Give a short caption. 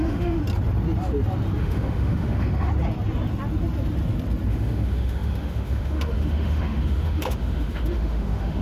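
Street noise: a steady low traffic rumble with voices in the background, and a few sharp clinks of metal tongs on a metal pan and plate as fried noodles are served.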